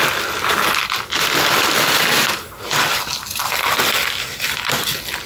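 Crinkling of a foil ration pouch as it is shaken, with baked cheese crackers sliding out and landing on a plastic tray. The rustle is heaviest for about a second around the two-second mark, then comes in smaller shakes, with one sharp click near the end.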